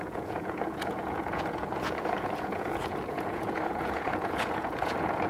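A steady mechanical running sound, even in level throughout.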